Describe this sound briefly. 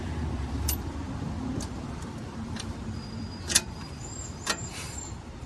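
A few sharp clicks of hand and tool contact with the sway bar end link hardware under a Toyota pickup's front suspension.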